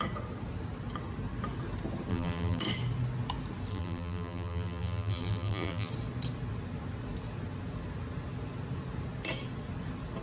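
Steel TH350 transmission pump gears and cast pump body clinking as they are handled and fitted together, with two sharp metal clinks about three seconds in and near the end and a few lighter taps between, over a low steady hum.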